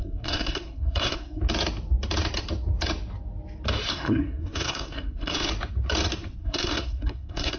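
Film-advance knob of a Wollensak stereo camera being turned in short strokes, its ratchet clicking about two to three times a second, with a sharper single click about three and a half seconds in. The film is being wound on and the shutter cocked after loading.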